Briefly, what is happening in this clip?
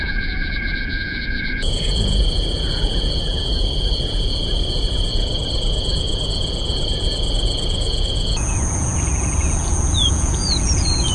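Wetland ambience of insects trilling in steady high-pitched drones.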